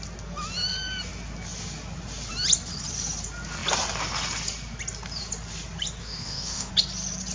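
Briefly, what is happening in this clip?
Baby long-tailed macaque screaming in distress.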